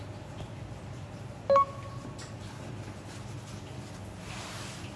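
Steady low hum of a fish-prep backroom, with one short beep about two seconds in as the loudest sound. Soft rustling of paper towel being handled around a fish fillet near the end.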